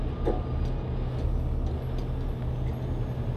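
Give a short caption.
Heavy diesel truck engines running steadily with a low hum while a winch draws a box truck slowly out of deep mud.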